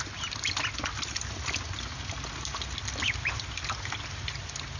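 Ducklings splashing and dabbling in a shallow pan of water: quick small splashes and bill clicks, with a couple of short peeps, over a steady low hum.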